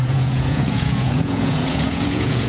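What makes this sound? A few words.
car engines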